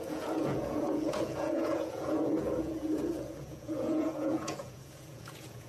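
A pot of rice boiling in water and being stirred with a metal spoon: an uneven bubbling rumble that swells and fades in waves, with two sharp clinks of the spoon against the pot. It cuts off suddenly near the end.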